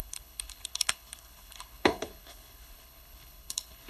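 Scattered light clicks and taps at an uneven pace, with a louder knock about two seconds in, over a low steady hum.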